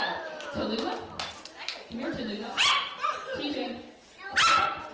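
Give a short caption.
A small poodle barking: about eight sharp, high yaps at uneven intervals.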